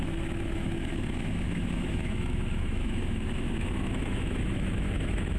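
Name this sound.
diesel locomotive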